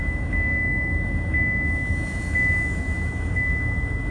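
Inside the cabin of a Cadillac XT5, the engine idles and the climate blower runs, a low steady rumble. Over it a thin, high-pitched steady tone has a soft tick about once a second.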